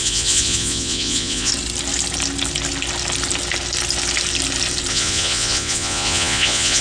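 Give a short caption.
Hot vegetable oil sizzling and crackling in a cast-iron skillet as biscuit-dough pies fry.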